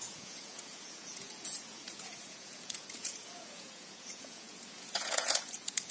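Hands working small handicraft pieces: scattered light clicks and taps, with a brief rustle about five seconds in.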